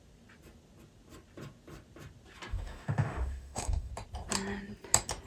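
Light ticking and scratching of a pastel pencil making short strokes on Pastelmat paper. From about two and a half seconds in there are closer handling clicks and rustles, with one sharp click near the end.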